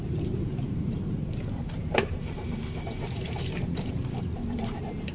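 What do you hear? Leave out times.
Steady low motor-like rumble in the background.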